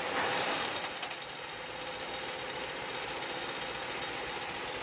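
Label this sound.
car engine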